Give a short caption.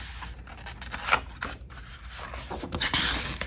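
Paper rustling as a hand slides over a picture book's pages and turns one.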